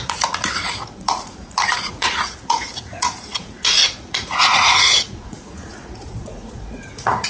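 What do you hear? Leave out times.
Spoon scraping thick ground urad dal batter out of a metal mixer-grinder jar into a steel bowl: repeated clinks and scrapes of metal on metal.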